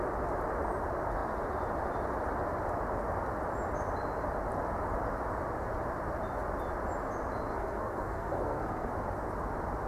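Steady outdoor background noise, with a few faint, short high-pitched calls of small birds scattered through it.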